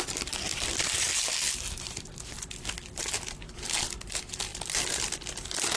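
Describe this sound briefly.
Foil wrappers of trading-card packs crinkling as the packs are handled and opened.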